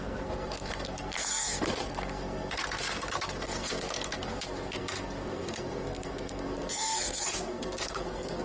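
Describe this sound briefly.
Laptop parts clicking and clattering as they are handled and taken apart.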